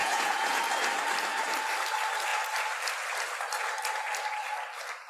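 Audience applauding, a dense patter of many hands clapping that thins out over the last few seconds and dies away near the end.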